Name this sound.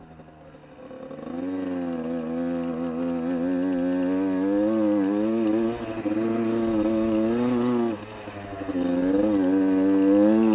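motorcycle engine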